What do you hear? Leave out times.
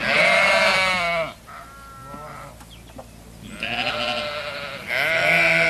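Sheep and goats of a grazing flock bleating again and again: about half a dozen long, wavering calls, some overlapping.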